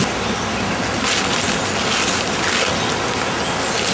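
Two brief rustles, about a second and a half apart, over a steady outdoor hiss.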